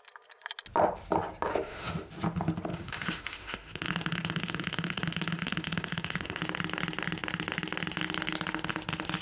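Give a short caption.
Close-miked ASMR handling of an iPhone 4 and its packaging.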